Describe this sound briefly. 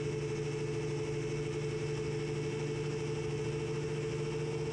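Electric motors and 7-inch propellers of a TBS G2 long-range FPV quadcopter making a steady whine at cruise throttle.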